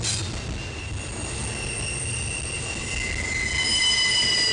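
Double-stack intermodal freight train rolling past close by: a loud low rumble of steel wheels on rail, with high wheel squeal tones that come and go and slide slightly in pitch, and a sharp click about half a second in.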